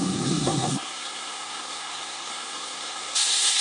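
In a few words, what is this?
chopping and frying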